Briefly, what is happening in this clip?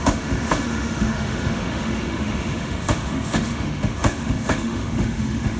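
Avanti West Coast passenger train running past the platform: a steady low hum and rumble of the train, with repeated sharp clacks of the wheels over rail joints.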